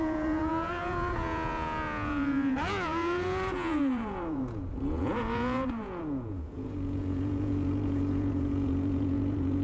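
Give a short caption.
Honda Hornet 600's inline-four engine running through a stainless steel exhaust under hard riding.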